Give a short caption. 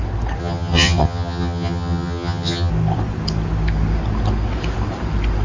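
Eating sounds: chewing, with a metal spoon clinking against a ceramic bowl.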